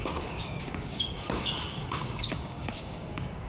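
Tennis ball on a hard court: about five sharp pops of the ball off rackets and the court surface, unevenly spaced, the loudest about a second in.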